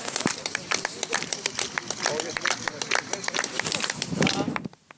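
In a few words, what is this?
microphone handling noise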